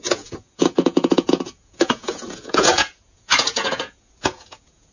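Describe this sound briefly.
Hands adding pink foam flower cutouts, sequins and glitter onto glossy slime in a glass tray. The sound is scattered light taps and clicks.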